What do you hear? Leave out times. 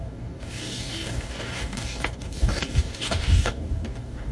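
A sheet of scrapbook paper rustling and sliding over a cutting mat as it is handled and laid down, with a few sharp taps and knocks on the work surface.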